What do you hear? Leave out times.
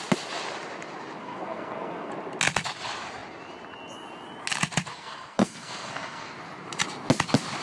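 Aerial fireworks display.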